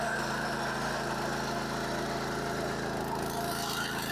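Power weeder's 9 HP petrol engine running steadily under load as its rotary tines till dry soil.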